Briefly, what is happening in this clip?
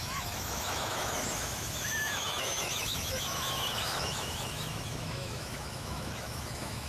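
Electric 1/10-scale 2wd off-road RC buggies racing.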